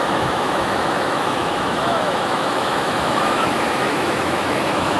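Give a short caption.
Steady rush of surf breaking along the beach, mixed with wind on the microphone.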